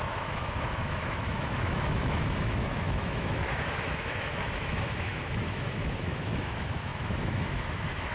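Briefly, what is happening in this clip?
Loud, steady rush of wind over the microphone at downhill speed, with the rumble of longboard wheels rolling on asphalt underneath it, the level swelling and easing in gusts.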